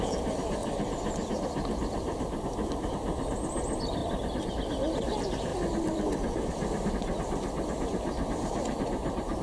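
Station platform ambience: a steady low background rumble with faint, distant voices of waiting onlookers.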